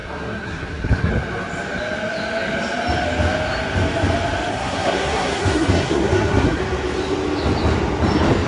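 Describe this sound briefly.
Tokyo Metro Chiyoda Line subway train pulling out of the platform, its motors whining higher as it gathers speed, with wheel and rail noise growing as the cars pass.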